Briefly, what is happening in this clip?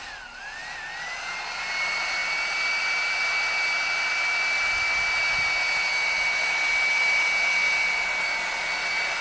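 Hot-air blower switched on.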